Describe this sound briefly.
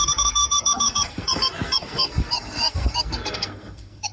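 Nokta Makro Legend metal detector's beeps, heard faintly through a wired earbud held close to the microphone.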